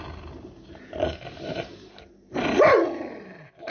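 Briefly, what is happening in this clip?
Dog growling in short bursts over its food bowl.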